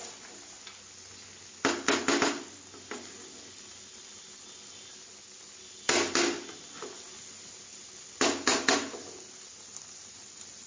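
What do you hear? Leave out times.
A wooden spatula scraping and knocking against a coated frying pan as cooked rice is stirred and turned over, over a faint steady sizzle.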